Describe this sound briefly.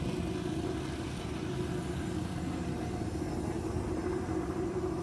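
Steady engine hum with wind buffeting the microphone.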